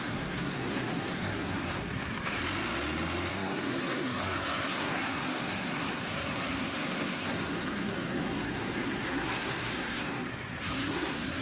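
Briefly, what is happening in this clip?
Rice harvester engine running hard, revving up and down several times as the machine struggles in deep mud.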